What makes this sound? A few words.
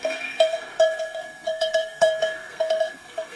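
cowbell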